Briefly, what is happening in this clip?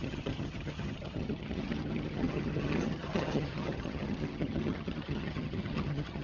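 Mountain bike rolling along a snowy forest trail: steady tyre noise over snow and dirt, with frequent small knocks and rattles from the bike over the bumps.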